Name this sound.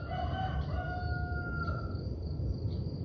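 rooster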